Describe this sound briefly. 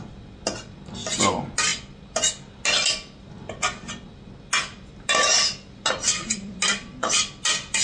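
Cooking utensil scraping and tapping against a frying pan as fried egg is scraped out onto a plate, in many short, irregular strokes.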